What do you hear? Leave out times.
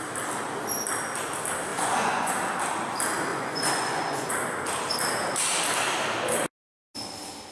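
Table tennis ball being hit back and forth with rubber-faced paddles and bouncing on the table during rallies: a quick series of sharp clicks.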